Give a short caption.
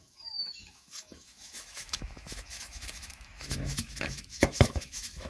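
Unripe green jocotes being crushed one at a time under a stone pestle on a stone metate.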